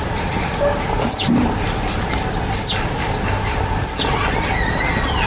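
Small bird giving a short, sharp chirp about every second and a half, four times, with a longer falling sweep near the end. A dull low thump comes about a second in.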